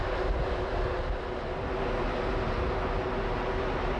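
Steady drone of the passenger ferry under way: a constant machinery hum over a low rumble, with no change in pitch or level.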